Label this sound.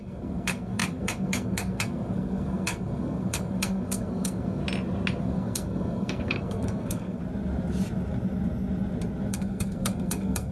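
blacksmith hammer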